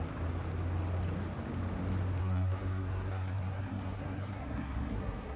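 Water falling and splashing down a small garden rock waterfall, over a steady low hum.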